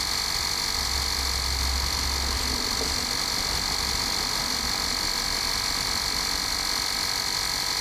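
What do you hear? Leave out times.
Bosch EasyPump cordless mini compressor running steadily while inflating a car tyre, a steady high-pitched whine over motor noise.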